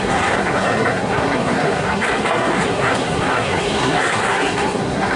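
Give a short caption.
Inside a bus cabin, with many irregular rattles and clicks over the bus's engine running.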